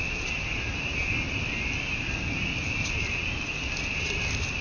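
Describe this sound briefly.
Raccoon rustling and crackling through dry leaves in a few quick bursts, set against a faint, steady, high-pitched chorus.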